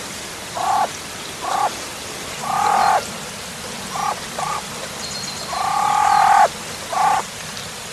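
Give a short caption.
English White coturnix quail hen calling.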